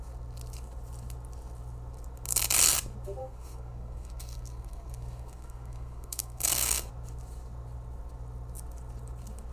Sound effects > Objects / House appliances
CLOTHRip-Blue Snowball Microphone Cap, Velcro, Rip Off, Put On Nicholas Judy TDC
Cap velcro being ripped off and putting on.
Blue-brand, Blue-Snowball